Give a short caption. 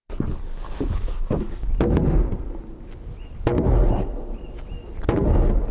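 Heavy wooden mallet knocking a timber beam down into its joint on top of a post, a series of hard wooden knocks.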